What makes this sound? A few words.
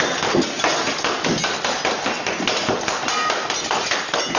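breaking glass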